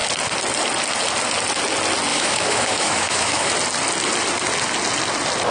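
Water spraying from a garden-hose-fed shower head and falling as spray: a faint, steady hiss with scattered small drop ticks.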